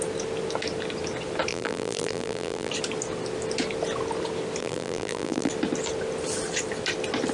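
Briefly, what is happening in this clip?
Kittens suckling at their nursing mother cat.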